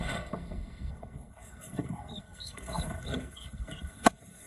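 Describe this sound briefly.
Ducklings peeping.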